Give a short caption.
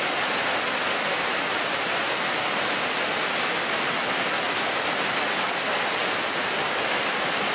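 Hogenakkal Falls: a steady, loud rush of white water pouring over rock ledges close by, with no break or change.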